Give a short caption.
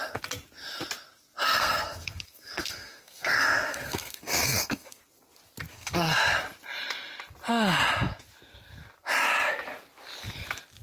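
A man breathing hard while climbing a steep stone trail.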